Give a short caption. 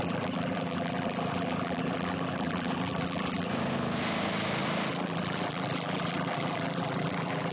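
Gas-powered core drill running steadily, with the truck-mounted slurry vacuum running alongside.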